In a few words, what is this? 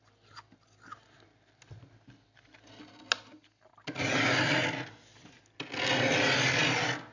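frost scraping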